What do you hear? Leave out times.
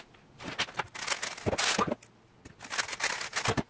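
GAN 356 XS 3x3 speedcube being turned very fast.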